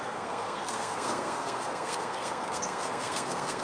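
A dog gnawing and crunching on a T-bone steak: irregular short clicks over a steady background hiss.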